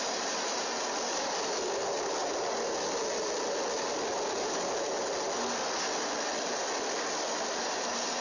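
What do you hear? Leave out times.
Freight train rolling along the line, heard from aboard an open freight car: a steady, loud noise of steel wheels running on the rails.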